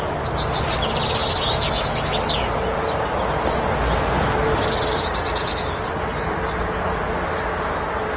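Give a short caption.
Garden birds singing.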